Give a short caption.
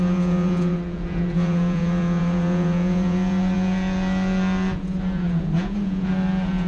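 Honda Civic Si race car's four-cylinder engine heard from inside the cabin under race load, with steady road and wind noise.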